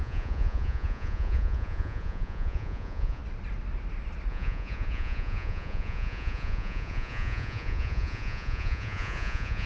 luxembourg, under pont adolphe
Standing under a high valley brigge. The constant sound of the distant traffic above, an ambulance with horn passing by and the sound of big groups of crows that gather in a tree nearby. In the end a big group of crows flying away.
international city scapes - topographic field recordings and social ambiences
18 November 2011, ~10:00